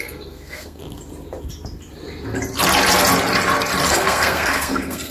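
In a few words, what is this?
liquid pouring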